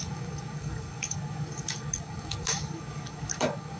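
Mostly near silence, with a few faint short clicks as a clear silicone mold is flexed and a cured resin charm is popped out of it; the sharpest click comes just under three seconds in, another about a second later.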